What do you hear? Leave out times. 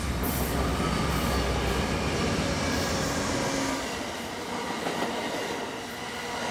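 Amtrak passenger train led by two GE P42DC Genesis diesel locomotives approaching and passing.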